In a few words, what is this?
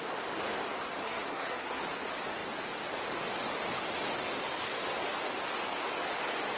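ocean waves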